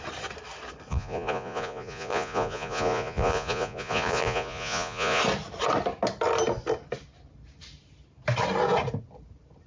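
Cardboard box opened by hand: the flaps scrape and rub, with irregular light knocks and clicks. Near the end there is a short rustle of wrapping paper as the ceramic bowl inside is taken out.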